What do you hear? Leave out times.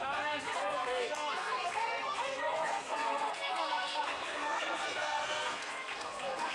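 Chatter of several spectators talking over one another close by, no single voice clear.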